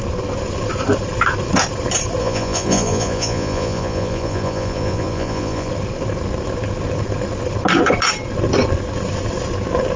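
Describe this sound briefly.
A spoon stirring squid, shrimp and fish pieces in a stainless steel pot, knocking and scraping against the pot's sides, over a faint sizzle of the seafood frying in olive oil. A few scattered knocks come first.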